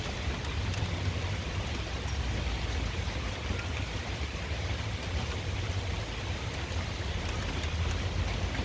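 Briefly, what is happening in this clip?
Turbocharged 7.3-litre Ford IDI diesel V8 of a 1988 F-250 idling steadily, with a low pulsing throb; the engine is knocking and has a leaking high-pressure fuel line.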